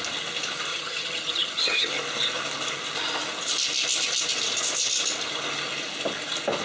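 Light rain falling in a steady, faint hiss. About three seconds in comes a burst of rapid, high twittering from a small bird, and a few light taps follow near the end.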